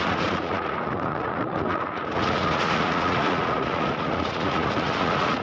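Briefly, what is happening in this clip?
Strong wind buffeting the microphone: a loud, steady rush of noise with a steady high tone running through it.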